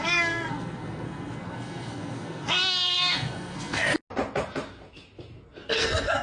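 A domestic cat meowing twice, each call falling in pitch; the second, about two and a half seconds in, is louder and longer. Near the end a person starts laughing.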